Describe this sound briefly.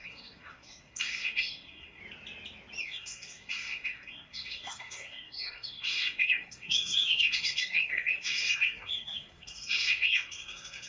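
Oriental magpie-robin (kacer) singing a long, varied run of rapid whistled phrases with only brief pauses.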